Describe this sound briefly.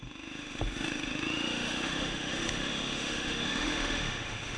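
Dirt bike engine running under throttle over rough single-track.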